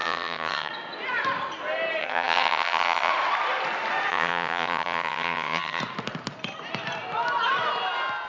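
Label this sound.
basketball game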